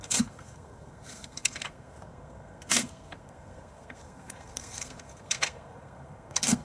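Manual clamshell post-hole digger jabbed down into soaking-wet, soft ground: three hard strikes about three seconds apart, each with a dull thud, and a few lighter knocks between them.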